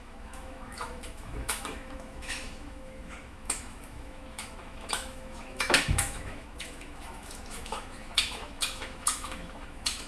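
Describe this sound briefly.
Close-up mouth and hand eating sounds: wet chewing, lip smacks and sticky squelches as chicken in soup and fufu are eaten by hand.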